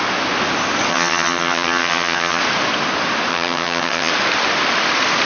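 Steady wash of ocean surf on a beach, an even hiss with no separate wave breaks standing out.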